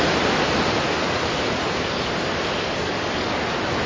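Steady rushing outdoor ambience: an even wash of noise with no distinct events.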